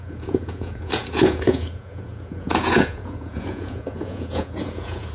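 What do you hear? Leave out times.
Cardboard box being handled and turned over on a tile floor: soft sliding and rubbing of the cardboard.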